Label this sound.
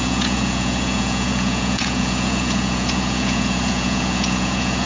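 rock drill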